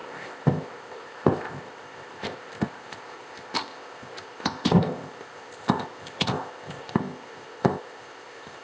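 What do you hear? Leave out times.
Scraping boiled meat off a bear's jawbone by hand.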